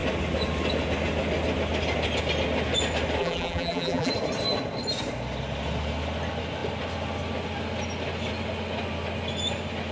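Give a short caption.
Komatsu D68E crawler dozer working: its diesel engine runs steadily under load while the steel tracks clank and squeal as it pushes soil.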